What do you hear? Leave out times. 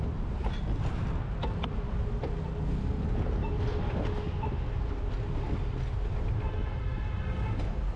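A steady low rumble of wind on the microphone and city traffic from a moving bicycle, with a few sharp clicks.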